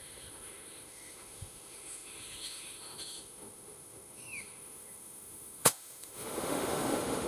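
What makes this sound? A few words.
air rifle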